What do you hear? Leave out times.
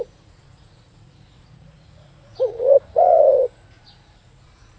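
Spotted dove (tekukur) cooing.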